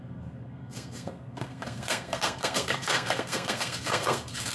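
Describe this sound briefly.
Wrapping crinkling and tearing as bandage supplies are handled by hand: a dense run of crackles that builds into steady crinkling.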